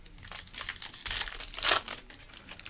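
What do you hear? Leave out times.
Crinkly rustling of clear acetate trading cards being slid and shuffled against each other in the hand.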